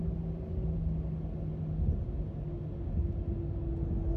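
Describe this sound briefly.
Cabin noise of a Boeing 737-300 on the ground, heard from a seat over the wing: a steady rumble from its CFM56-3B2 engines running.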